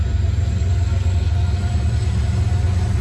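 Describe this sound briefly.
Mid-train distributed-power diesel locomotives of a freight train (UP EMD SD70M 3957, GE AC45CCTE 8078 and GE AC44CW 6179) passing at slow speed, their engines running with a steady pitch over the heavy rumble of the train.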